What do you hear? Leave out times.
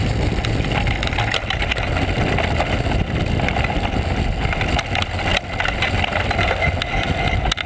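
Mountain bike descending a rocky gravel trail, heard through a GoPro mounted on the bike: steady wind rush on the microphone, with the tyres crunching over stones and a constant clatter of knocks and rattles from the bike and camera mount.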